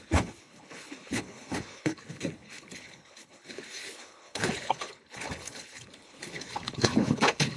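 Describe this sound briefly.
Shallow river water sloshing and splashing, broken by scattered sharp knocks and clatters.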